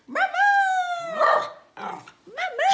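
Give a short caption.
Miniature schnauzer 'talking' in reply to being coaxed to say "mama".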